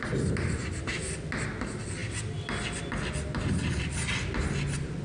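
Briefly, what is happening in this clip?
Chalk writing on a chalkboard: irregular quick taps and short scratches as letters are formed.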